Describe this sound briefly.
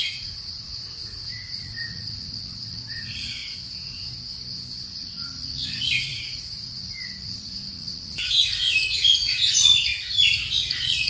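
Forest ambience: a steady high-pitched insect drone.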